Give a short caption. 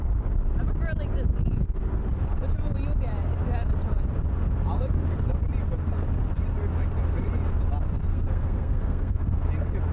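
Steady low engine and road rumble inside the cabin of a moving car, with wind noise on the microphone, under indistinct talk.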